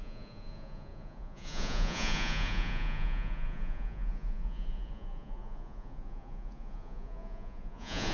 Poznan, Krolowej Jadwigi street, Maraton building - staircase
big, concrete staircase in the Maraton office building. workers going up the stairs. big, fireproof doors slamming on various floors causing immense reverberations. (roland r-07)
województwo wielkopolskie, Polska, 17 December 2019